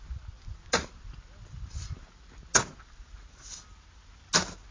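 Slow footsteps on dry, stony soil: three sharp clicks roughly two seconds apart, with softer steps between them, over a low rumble.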